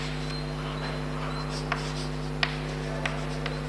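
Chalk writing on a chalkboard: a light scratching as the letters are drawn, with about five sharp taps where the chalk strikes the board.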